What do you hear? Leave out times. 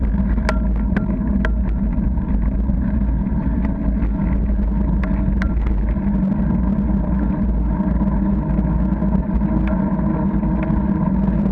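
Steady rumble of a bicycle riding over a rough path, heard through a bike-mounted camera: tyre and frame noise with wind on the microphone.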